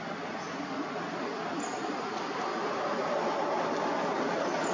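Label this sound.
ambience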